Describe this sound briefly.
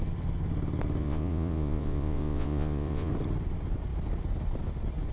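Harley-Davidson Screaming Eagle 113 cubic-inch V-twin running on a Road Glide under way, heard from the rider's seat with a loud exhaust.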